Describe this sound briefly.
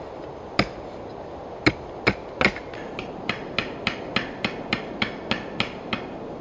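Billhook chopping into a wooden spoon blank held upright on a stump chopping block.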